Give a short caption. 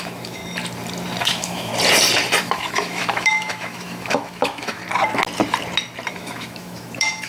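Chopsticks and spoons clicking and clinking against ceramic bowls and dishes during a meal, many short irregular taps, over a steady low hum.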